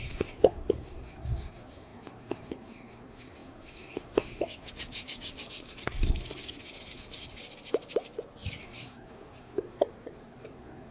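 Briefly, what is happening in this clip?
Close-miked ASMR mouth sounds: scattered clicks and pops.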